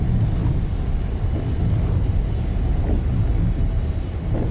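Car cabin noise while driving on a rain-soaked road: a steady low rumble of tyres and engine, with the windscreen wipers making a faint sweep about every second and a half.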